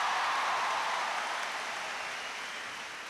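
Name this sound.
applause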